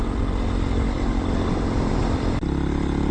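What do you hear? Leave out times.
Single-cylinder CG-type pushrod engine of an RPS Hawk-X 250 dual-sport motorcycle under way.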